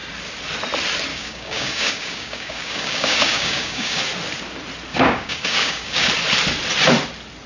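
Plastic wrapping rustling as an upholstered stool seat is lifted out of its cardboard box, with two sharp knocks, one a little past halfway and one near the end.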